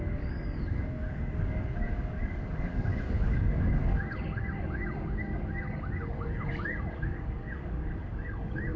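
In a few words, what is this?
siren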